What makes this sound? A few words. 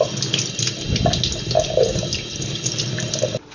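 running tap water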